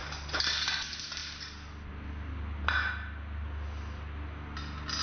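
Metal clinks and rattles of a sausage-type silicone gun being handled after it has come apart, with a sharp click about three seconds in and two short rattles near the end.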